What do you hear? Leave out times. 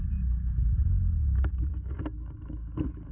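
Snowmobile running along a snowy trail.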